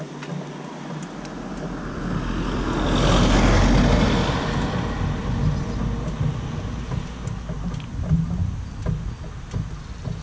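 A car driving past on the road: engine and tyre noise swell to a peak about three and a half seconds in, then fade away.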